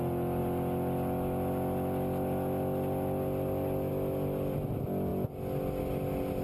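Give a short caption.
2008 Audi RS4's 4.2-litre V8 through a Milltek exhaust, heard from inside the cabin at track speed.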